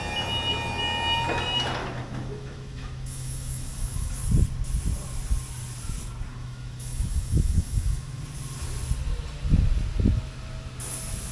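Spray gun hissing in on-off bursts of a second or two as the hull is sprayed in the booth, over a steady low hum and a few dull knocks. A steady tone with overtones runs at the start and stops about one and a half seconds in.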